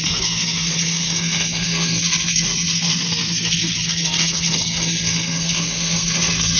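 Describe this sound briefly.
Sliced red onion and garlic sizzling in hot oil in a frying pan, a steady hiss, at the sautéing stage before they brown. A steady low hum runs underneath.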